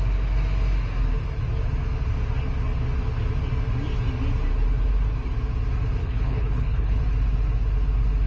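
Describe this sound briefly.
Excavator's diesel engine running steadily, heard from inside its cab.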